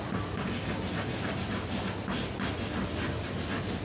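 Chalk writing on a blackboard: irregular short scratchy strokes with sharp taps as the chalk meets the board.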